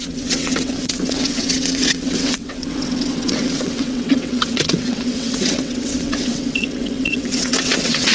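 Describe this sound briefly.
A vehicle running with a steady, constant-pitched low hum, overlaid by frequent sharp clicks and rustling close to the microphone.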